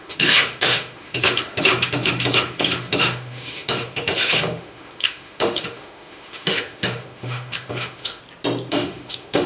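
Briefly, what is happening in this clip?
Metal fork and spoon clinking and scraping against a ceramic plate, in irregular repeated strokes, as the last noodles are gathered up.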